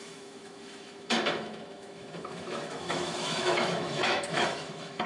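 Covered clay bakers being loaded into an oven: a sudden knock about a second in, then the ceramic dishes scraping and clunking onto the metal oven rack, with the sharpest clunk about halfway through.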